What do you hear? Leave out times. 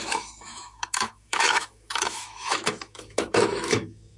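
Hard plastic clicking and clattering as a plastic toy case is handled and opened and a plastic pen-shaped item is taken out of it. There are a few sharp clacks.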